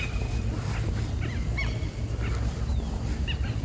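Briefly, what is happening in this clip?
A few short animal calls.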